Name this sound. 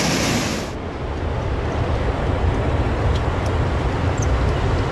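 river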